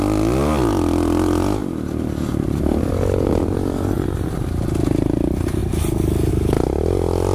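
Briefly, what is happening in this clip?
Pit bike and quad engines running on a dirt trail ride, revving up and down as the riders throttle on and off, with clatter from the rough ground.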